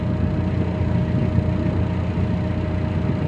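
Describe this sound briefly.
A narrowboat's diesel engine running steadily at cruising speed, a constant low drone.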